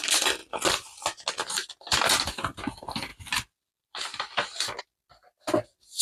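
A sealed paper packet being torn open, then its paper envelopes rustling and crackling as they are pulled out, in short bunches of crackles: in the first second, from about two to three and a half seconds in, and again around four to five seconds in.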